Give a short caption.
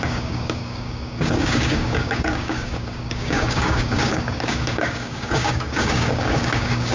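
Aluminium foil crinkling and rubber scraping as a gloved hand works an old tire off an R/C truck wheel, its glue softened by baking; irregular rustling and scratching that comes and goes, over a low steady hum.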